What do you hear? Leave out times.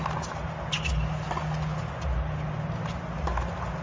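Tennis rally.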